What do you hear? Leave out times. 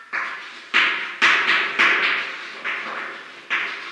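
Chalk writing on a blackboard.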